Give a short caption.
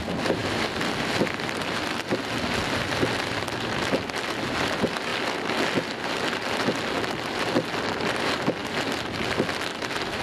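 Heavy rain pelting a car's windscreen and roof, a dense, steady patter of countless drops heard from inside the car.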